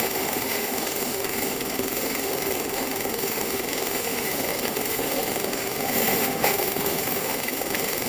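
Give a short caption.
Steady rattle and road noise of a bicycle riding along, as heard from a camera mounted on the bike, with a few sharp knocks from bumps.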